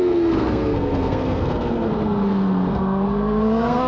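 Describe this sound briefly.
BMW M 1000 RR superbike's inline-four engine at racing speed, heard from on board.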